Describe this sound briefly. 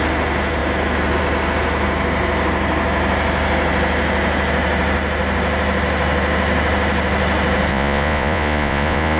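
Idling diesel railway engine.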